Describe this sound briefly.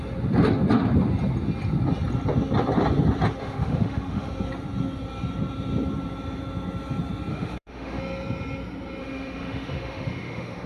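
Sumitomo hydraulic excavator at work.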